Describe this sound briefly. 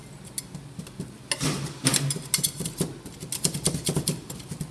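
Metal spatulas chopping and tapping fast on a frozen metal ice-cream plate, mashing cookie pieces into the cream.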